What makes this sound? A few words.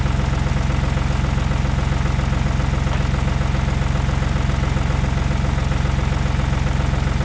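tractor engine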